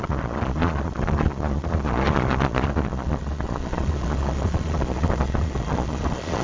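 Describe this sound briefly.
Outboard motor of a small open boat running steadily at speed, with wind buffeting the microphone in gusts and water rushing past the hull.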